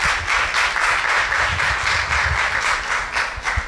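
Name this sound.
applause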